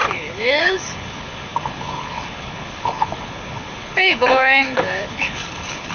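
A person's voice making two brief wordless vocal sounds: a short gliding one about half a second in and a longer held one about four seconds in, with a light click just after the start.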